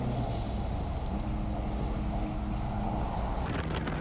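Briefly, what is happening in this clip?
Turbocharged Toyota pickup's engine heard from inside the cab.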